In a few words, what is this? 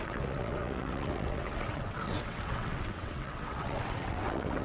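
wind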